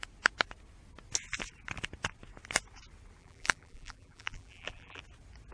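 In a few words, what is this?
clicks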